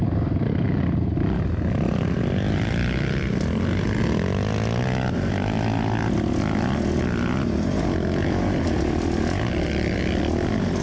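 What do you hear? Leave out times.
Off-road dirt bike engine running under load on a dirt trail, heard from the bike itself, its pitch rising and falling as the rider works the throttle.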